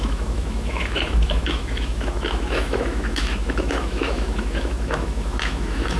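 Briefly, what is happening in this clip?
A man biting into and chewing a large burger close to the microphone: many short mouth clicks and chewing sounds, scattered irregularly.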